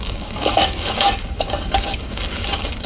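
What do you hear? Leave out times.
Metal camping cookware clinking and knocking as it is handled and set up for boiling coffee.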